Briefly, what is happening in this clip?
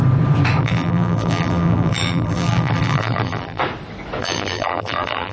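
A steady low hum.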